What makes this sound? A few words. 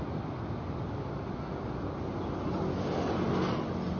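electric train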